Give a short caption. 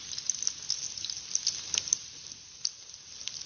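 Egg-battered zucchini slices sizzling in shallow oil on a nonstick griddle, with a steady crackle of small pops from the frying batter.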